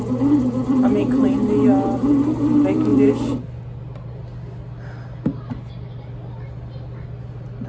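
Pohl Schmidt bread machine's kneading motor running with a whine that wavers in pitch as it turns a ball of dough, then stopping abruptly about halfway through. A single click follows a little later over a low steady hum.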